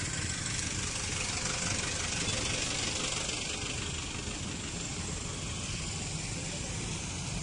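Steady engine noise of motor scooters and cars moving slowly past in a close line of traffic, with no single event standing out.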